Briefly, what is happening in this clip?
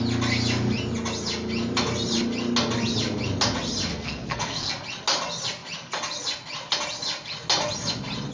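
Manual hydraulic hand stacker being pumped to raise its forks.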